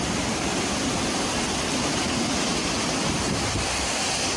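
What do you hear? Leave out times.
Hurricane wind and rain making a steady rushing noise, with gusts buffeting the microphone.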